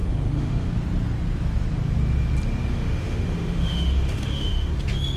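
A steady low rumble like a vehicle engine running nearby. In the second half come a few short high chirps and faint clicks.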